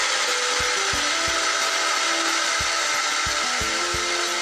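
Mixer grinder's brushed universal motor running steadily with its casing open, on newly fitted carbon brushes.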